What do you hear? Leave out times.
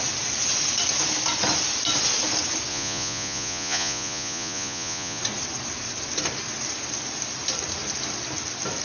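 Chicken, capsicum and carrot masala sizzling in oil in an aluminium kadhai, with a slotted metal spatula scraping and clicking against the pan as the freshly added salt is stirred through. The sizzle is a steady hiss under the spatula's scattered clicks.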